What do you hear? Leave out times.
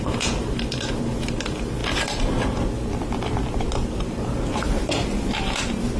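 Plastic LEGO bricks clicking and clattering: irregular small clicks as pieces are handled and pressed together.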